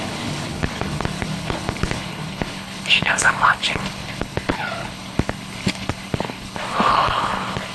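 Soft whispering with irregular sharp clicks, over a faint steady low hum.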